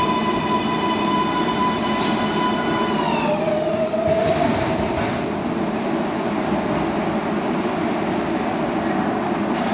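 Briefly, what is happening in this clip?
R142A subway train pulling into the station with wheels rumbling and clicking over the rail joints. Its motor whine falls as it brakes.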